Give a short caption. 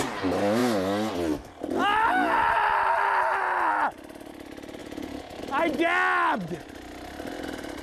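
Enduro dirt bike engine running steadily.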